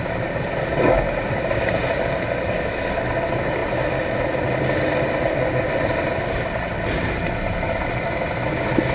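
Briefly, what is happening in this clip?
Polaris SL 900 personal watercraft's three-cylinder two-stroke engine running at low speed: a faint, steady hum.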